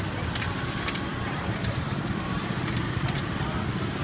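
Busy market street ambience: a steady low rumble of vehicle engines with a few faint clicks.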